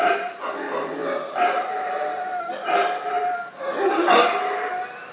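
Howler monkeys howling in repeated calls about every second and a half, over a steady high insect buzz.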